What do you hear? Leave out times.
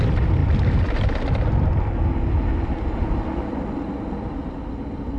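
City street traffic heard from a bicycle: a low, constant rumble, with vehicle engines whose pitch slowly rises and falls as they pass.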